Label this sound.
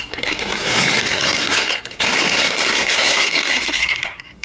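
pouring cereal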